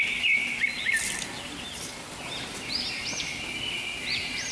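Birds chirping and singing: a quick run of short repeated chirps in the first second, then arched notes that rise and fall, recurring every second or so.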